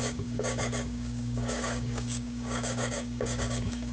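Pencil drawing on paper: a series of short strokes with brief pauses between them, and one sharp tap about three and a half seconds in.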